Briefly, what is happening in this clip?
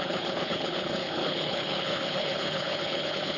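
Quadrixette 30 quadcopter's four electric motors and propellers whining steadily at close range, heard from the camera mounted on the craft. The pitch drifts slightly with throttle.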